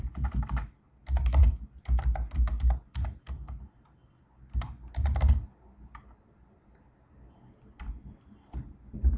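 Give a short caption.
Typing on a computer keyboard.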